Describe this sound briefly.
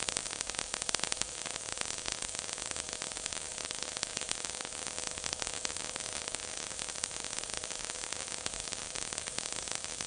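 Stock car running flat out on a banked oval, heard through an in-car camera microphone: a steady, hiss-like wall of engine, wind and road noise with a faint steady engine tone underneath.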